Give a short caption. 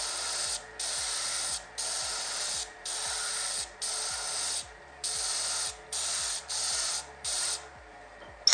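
End of an aluminium-honeycomb acrylic pen blank sanded square against a 120-grit sanding disc on a lathe running at about 1200 rpm.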